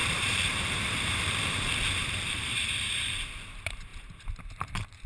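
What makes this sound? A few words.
wind noise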